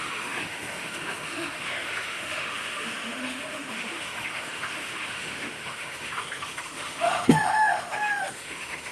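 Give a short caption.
Steady rushing hiss.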